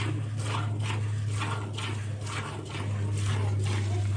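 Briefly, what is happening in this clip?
Cow being milked by hand into a plastic bucket.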